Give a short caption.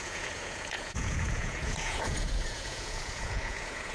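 Steady outdoor background of water splashing from a pond fountain, with scattered clicks and knocks of handled fishing gear.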